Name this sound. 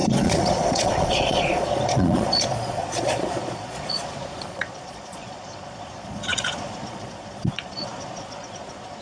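bird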